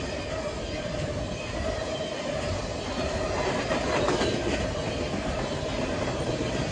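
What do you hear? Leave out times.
A fast CSX coal train passing: a loud, steady rumble and clatter of the cars running over the rails.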